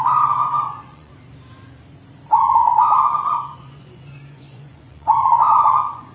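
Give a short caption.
Zebra dove (perkutut) singing in its cage.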